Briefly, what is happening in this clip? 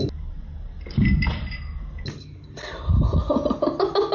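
A cat playing with a dangled string against a wall and a sisal scratching post, making soft knocks and low thumps.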